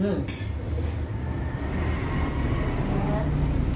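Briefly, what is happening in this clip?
A steady low rumble runs underneath while spoons clink against ceramic bowls a few times.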